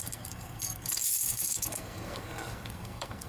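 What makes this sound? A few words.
keys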